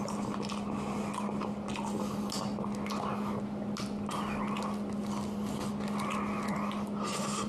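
A person chewing a mouthful of Big Mac with the mouth closed, with small wet clicks of the mouth scattered throughout, over a faint steady low hum.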